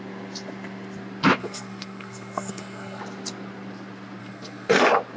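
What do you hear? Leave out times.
Trading cards being handled on a table.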